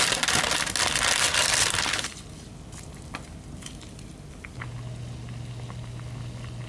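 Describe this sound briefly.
Doenjang jjigae boiling hard in an earthenware ttukbaegi, a crackly bubbling that comes in loud spells.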